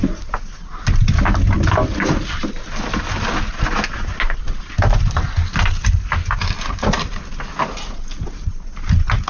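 Loose wall stones knocking and clattering as they are handled: irregular sharp clicks and knocks, with a few dull thumps, the heaviest about a second in and near the end.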